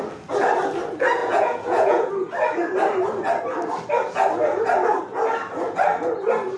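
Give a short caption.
Many dogs barking continuously in a shelter kennel block, the barks overlapping one another without a break.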